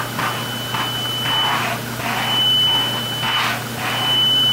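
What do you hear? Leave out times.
Buzzer driven by a micro:bit at 3,000 Hz sounding one steady high tone into a plastic tube, swelling and fading several times as a piston slides back and forth inside. It gets loud where the air column's length sets up a standing wave, that is, resonance.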